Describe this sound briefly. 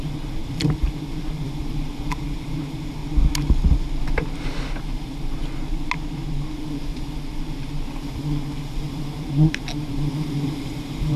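A swarm of giant honeybees (Apis dorsata) buzzing in a steady hum around their exposed comb, with scattered sharp clicks.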